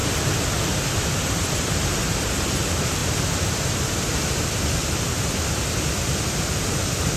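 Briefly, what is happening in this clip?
Steady rush of the Jägala waterfall, water pouring over the falls in an even, unbroken roar.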